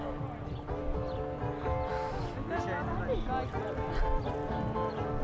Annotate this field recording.
A woman plays a guitar and sings on a terrace full of people. People heckling at a drunk person trying to take a piss from the docks in front of hundreds of people, eventually applauding him for the effort. Zoom H5 with default X/Y module.